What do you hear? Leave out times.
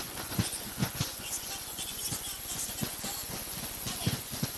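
Blackboard being wiped clean with a duster: rubbing, with a string of irregular sharp knocks as the duster strikes the board.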